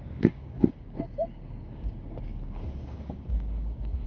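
A few soft knocks, then a brief high little vocal sound from a toddler about one and a half seconds in, with low wind rumble on the microphone near the end.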